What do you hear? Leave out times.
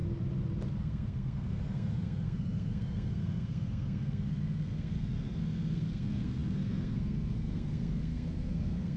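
Twin-cylinder sport motorcycle under way, heard from a camera mounted on the bike: a steady low engine and wind rumble.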